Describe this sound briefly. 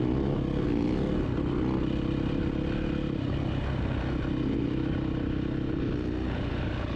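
Single-cylinder four-stroke 450 cc dirt bike engine running at a fairly even engine speed, easing off briefly a couple of times.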